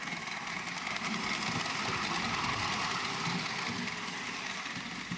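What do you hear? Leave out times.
Miniature live-steam locomotive, a model Midland Compound, running past with its trolley.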